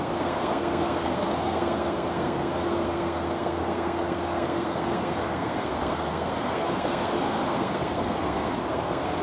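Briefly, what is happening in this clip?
Waves breaking in a steady rush of surf, with the low hum of the fishing boats' engines running beneath it.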